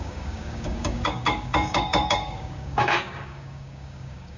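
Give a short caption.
Metal clanks and knocks from hand work on a van's rear disc brake caliper and bracket.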